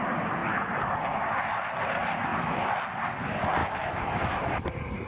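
Blue Angels F/A-18 Hornet fighter jets flying past, a dense, steady jet-engine noise that shifts abruptly near the end.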